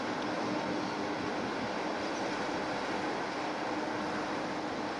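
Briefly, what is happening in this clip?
Engine of a 1945 GMC DUKW amphibious truck, its GMC 270 straight-six, running steadily under way on water, a constant hum over a hiss of water churned up by the hull and propeller.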